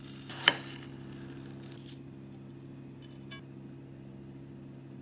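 Large kitchen knife slicing through a block of frozen strawberry ice cream with a scratchy scraping sound, with one sharp click just under half a second in as the blade meets the ceramic plate and a few faint ticks later on.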